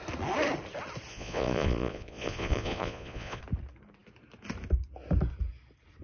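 Repeated rustling and scraping with a few sharp clicks, quietening about four seconds in.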